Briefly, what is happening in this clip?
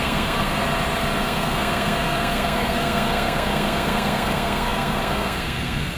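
Steady mechanical hum with several steady tones, like building ventilation or climate-control machinery.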